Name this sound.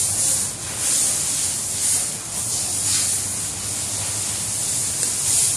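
hiss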